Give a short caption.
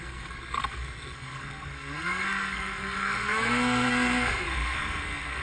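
Snowmobile engine running while riding along a trail, its pitch rising and falling with the throttle.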